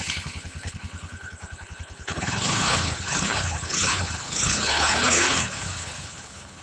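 Yamaha Verza 150's single-cylinder four-stroke engine idling, then revved several times for about three seconds and settling back to idle. It runs smooth after its worn, too-loose cam chain was replaced with a new chain and automatic tensioner, which cured the ticking.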